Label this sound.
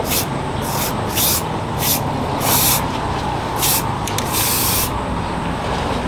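spray can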